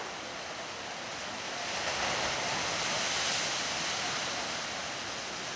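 Ocean surf washing in a steady rush, swelling louder for a couple of seconds about two seconds in.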